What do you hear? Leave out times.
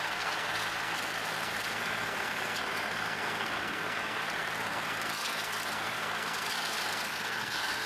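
John Deere 790 compact tractor's three-cylinder diesel running steadily with the Bush Hog rotary cutter turning.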